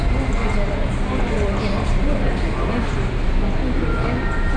Waiting on the platform, Messages broadcast station, Train arrived, Binaural recording, Zoom H6+ Soundman OKM II
Shanghai, China, November 2013